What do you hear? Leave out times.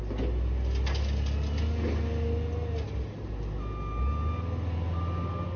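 Wheel loader's diesel engine working hard, its low drone rising and falling as it scoops and dumps leaves, with hydraulic whine and a few sharp clanks of the bucket.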